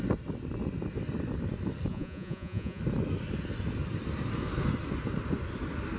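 Distant jet engine noise from a Boeing 737-700 Business Jet rolling out on the runway after landing, from its CFM56-7 turbofans: a low, uneven rumble, with a hiss that grows from about halfway through.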